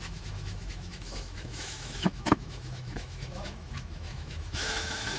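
Light handling and rubbing on the MDF box panels, with two sharp knocks a little under two and a half seconds in. About four and a half seconds in, a cordless drill starts running.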